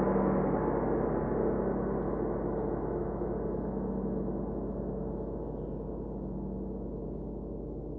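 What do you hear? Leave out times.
40-inch therapy gong played with a soft felt mallet.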